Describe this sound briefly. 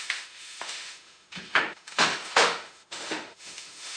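Plastic carrier bags rustling and crinkling as groceries are lifted out of them, in quick irregular rustles, with light knocks of items being put down on a wooden table.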